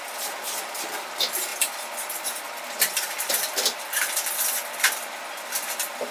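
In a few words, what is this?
handling noise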